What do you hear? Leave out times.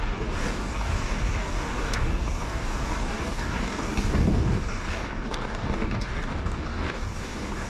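Bird Aeris 145 mountain bike riding fast down a rocky bike-park trail: a steady rushing noise of tyres rolling over stones, with a few sharp knocks from the bike over rough ground.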